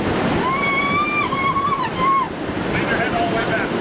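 A young woman's high-pitched squeal, wavering and breaking twice over about two seconds, starting about half a second in. Steady wind rushes on the microphone throughout, and brief voices follow near the end.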